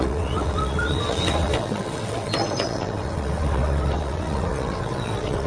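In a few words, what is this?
excavator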